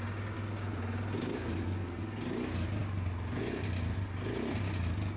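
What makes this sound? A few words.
ATV engine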